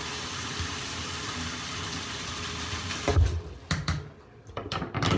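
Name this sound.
water tap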